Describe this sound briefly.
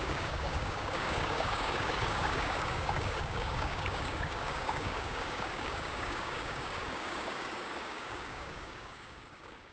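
Steady rush of running, splashing water from a pool's waterfall feature, water spilling in sheets from a raised wall into the pool.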